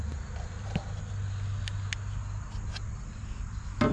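Crickets chirping steadily in the background, with a few faint clicks and a short louder burst near the end.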